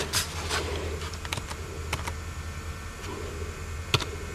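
A few scattered clicks and taps from a computer keyboard being set out and keys pressed, irregular and spaced apart, the sharpest about four seconds in. A faint steady low hum lies underneath.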